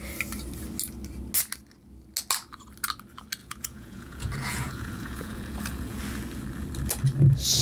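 Close-miked clicks and crackles of saltine crackers and a soda can being handled, followed near the end by a short fizzy hiss from a can of Canada Dry ginger ale.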